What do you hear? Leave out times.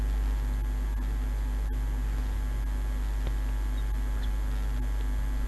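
Steady low electrical mains hum with a faint hiss, the noise floor of the microphone setup.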